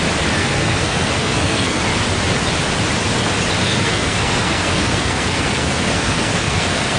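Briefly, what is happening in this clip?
Waterfall: a steady, unbroken rush of water pouring down over rocks.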